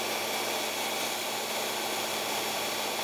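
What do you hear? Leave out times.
A 4 x 24 inch belt sander with 120-grit paper runs steadily while the bevel of an old steel chisel is held on the belt and ground back. It makes an even noise with a steady high whine.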